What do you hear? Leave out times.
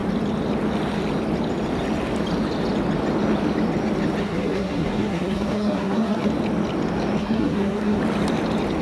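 Large container ship passing close: steady rushing and churning of water from its bow wave, over a low steady drone from the ship.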